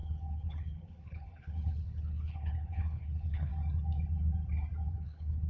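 Gusty wind buffeting the microphone: a low, uneven rumble that drops away briefly about one and a half seconds in and again near the end.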